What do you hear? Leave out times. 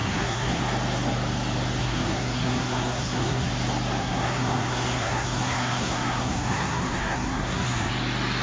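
Gas-engine pressure washer running steadily, with the hiss of its high-pressure water spray striking a lawn mower.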